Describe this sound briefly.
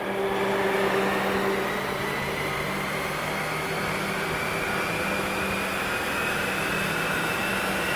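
Steady loud rush of a large chassis-dyno cooling fan.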